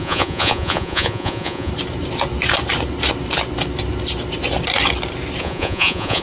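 A deck of tarot cards being shuffled by hand, the cards slapping and sliding against each other in irregular quick clicks and rustles, loudest about four and a half seconds in, over a faint steady hum.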